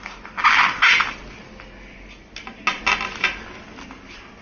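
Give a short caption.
Knife sawing through the crisp, pan-toasted crust of a cheese sandwich on a plate.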